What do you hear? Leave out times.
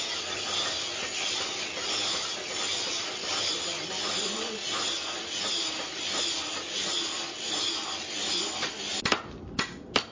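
Leaf-spring steel knife blade being sharpened by hand on a wet sharpening stone: steady, rhythmic back-and-forth scraping strokes.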